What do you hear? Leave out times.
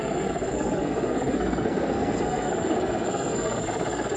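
Mi-8 twin-turbine helicopter flying in low on its approach to land.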